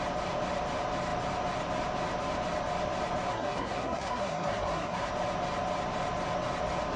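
Trotec Speedy 300 laser engraver running a raster photo engraving job: a steady machine whir, its motors and fans holding a constant tone, with a faint regular pulse a few times a second as the head sweeps back and forth.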